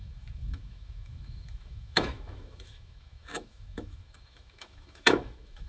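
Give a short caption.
Repeated hard strikes on wood.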